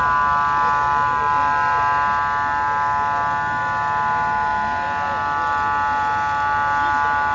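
A machine whining steadily at a high pitch, several tones held together without change, over the murmur of a crowd.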